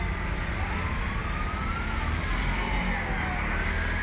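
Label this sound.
siren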